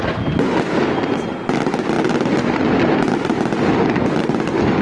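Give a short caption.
Daytime aerial fireworks going off overhead: shells bursting into white smoke and white crackling stars.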